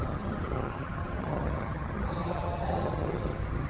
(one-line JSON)
{"title": "TAIPEI FINE ARTS MUSEUM, Zhongshan District - sounds of the space", "date": "2014-01-20 11:56:00", "description": "environmental sounds of the Exhibition space, Aircraft traveling through, Binaural recordings, Zoom H4n + Soundman OKM II", "latitude": "25.07", "longitude": "121.52", "timezone": "Asia/Taipei"}